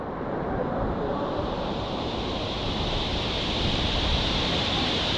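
Waterfall's rushing water, a steady hiss and rumble that swells up over the first second, then holds even.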